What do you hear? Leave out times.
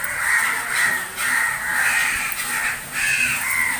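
Crows cawing repeatedly.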